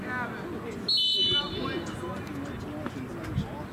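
Referee's whistle blown once, a steady high blast of about half a second a little over half a second in, awarding a penalty kick. Voices shout from the sideline around it.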